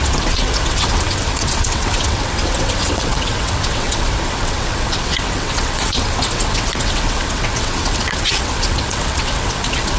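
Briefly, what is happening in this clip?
Five kittens eating dry cat food from small plates.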